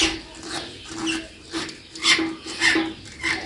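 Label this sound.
faucet fitting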